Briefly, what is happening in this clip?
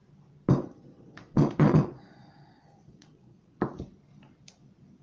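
Metal burger patty mold clinking and clanking as it is handled: a few short, sharp knocks.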